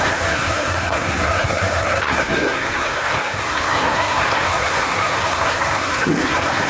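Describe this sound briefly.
Water swirling down a whirlpool in a plastic basin.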